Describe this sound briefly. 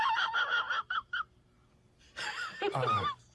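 Domestic cat yowling in three drawn-out, wavering complaints, the last one the longest, as a bare foot is pushed to its face.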